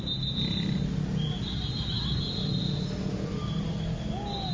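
Motor scooter engines running in street traffic, a steady low drone while riding along, with short high thin tones coming and going above it.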